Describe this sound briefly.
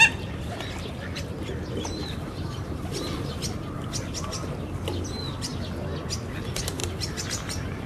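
A flock of black-headed gulls calling with short, harsh, falling cries.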